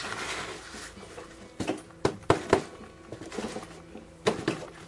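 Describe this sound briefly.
Zippers on a nylon camera backpack being pulled open in a series of short and longer zips, mixed with fabric rustling and clicks as the padded camera insert and its dividers are handled.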